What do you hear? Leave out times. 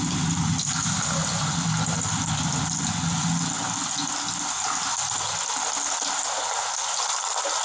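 Hot oil sizzling and crackling in a kadhai as cubes of par-boiled elephant foot yam (suran) deep-fry, with a steady hiss of fine crackles.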